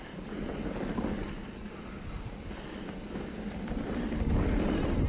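Wind rushing over the microphone and mountain bike tyres rolling on a dirt singletrack during a downhill run, growing louder about four seconds in.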